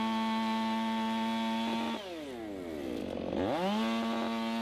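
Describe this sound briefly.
Pole saw cutting a notch into an overhead limb.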